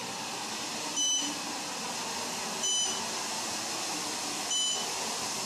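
Otis Gen2 elevator car beeping as it passes each floor: three short high beeps a little under two seconds apart. Under them is the steady hum of the car travelling up.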